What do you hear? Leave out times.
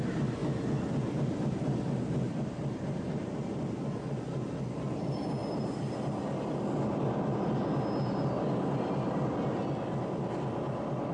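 MTR Island Line M-Train, a Metro-Cammell electric multiple unit, running past an underground station platform behind glass platform screen doors. It makes a steady, loud rolling and traction noise.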